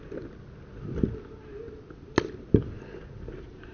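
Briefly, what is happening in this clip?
Paintball markers firing: scattered single shots and quick strings.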